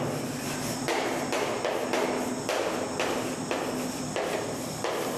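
Chalk knocking and scraping against a chalkboard as a word is written by hand: a quick series of taps, roughly two a second, over a steady hum.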